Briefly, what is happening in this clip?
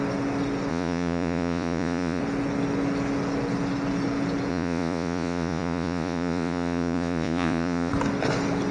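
Steady electric hum of an indoor saltwater pond's water pump.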